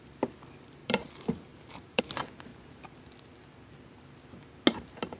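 Rice paddle scooping and pressing cooked glutinous (sticky) rice against the pot: scattered soft taps and scrapes, several in the first two and a half seconds, then a lull, then two more near the end.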